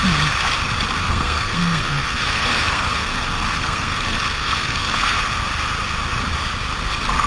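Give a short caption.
River rapids rushing, a steady hiss of whitewater, with a few brief splashes.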